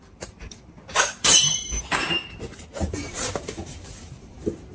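Table handling sounds: a sharp knock with a brief ringing clink about one and a half seconds in, as the roast chicken is set down on its plate, then soft paper rustling as a tissue is rubbed over greasy hands.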